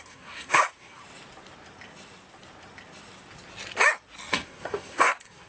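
Small dog barking in short, high-pitched barks: two near the start, then after a pause of about three seconds a quick run of three or four more.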